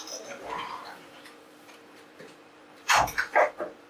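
A whiteboard being wiped with a duster, a soft rubbing in the first second, then two sharp knocks about half a second apart near the end.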